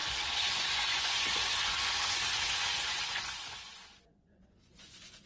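Battered chicken pieces deep-frying in a pot of hot oil: a steady sizzle that fades out about three and a half seconds in, leaving only faint light ticks.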